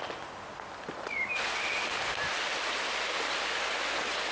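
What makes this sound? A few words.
stream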